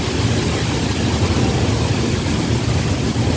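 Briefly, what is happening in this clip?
Wind on the microphone.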